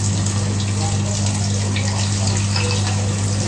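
Needlefish frying in hot oil in a pan: a steady sizzle with many small scattered crackles and pops, over a steady low hum.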